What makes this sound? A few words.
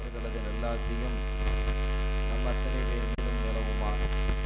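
mains hum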